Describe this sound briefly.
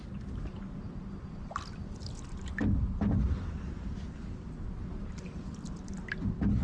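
Canoe being paddled.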